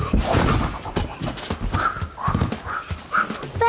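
Two heavy thuds of feet landing on a trampoline mat, followed by a run of irregular thumps and knocks from running footsteps.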